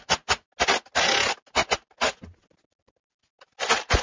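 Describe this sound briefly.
Bosch UniversalHammer 18V cordless SDS-plus rotary hammer chipping tile and mortar in short, choppy bursts.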